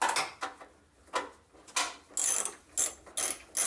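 Hand ratchet wrench clicking in several short strokes as a bolt on the engine is wound in and tightened.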